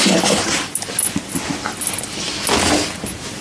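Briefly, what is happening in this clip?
A dog rolling and squirming on a carpet, making a few short noisy dog sounds with rubbing in between.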